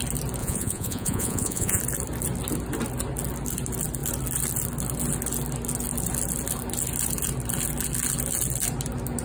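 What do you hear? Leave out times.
Clear cellophane candy wrapper crinkling as small fingers twist and pull it off a hard yellow candy: a dense run of small crackles, thicker in stretches, over a steady low hum.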